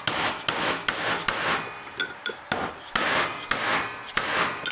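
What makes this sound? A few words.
mallet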